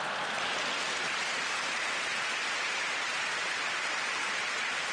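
A large theatre audience applauding: steady, dense clapping that holds at a loud, even level.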